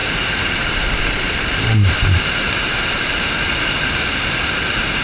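Steady hiss of river water spilling over a low-head dam's concrete spillway, with two short low sounds a little over one and a half seconds in.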